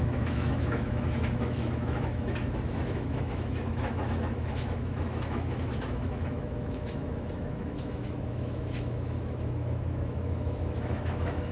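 GE GFD55ESSNWW front-load dryer running empty just after start-up: a steady low hum from the drum and blower, with scattered light ticks.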